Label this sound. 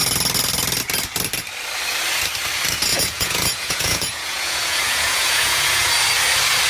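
jackhammer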